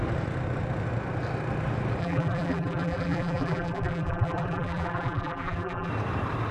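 Motorcycle engine running steadily at low speed while riding, with road noise.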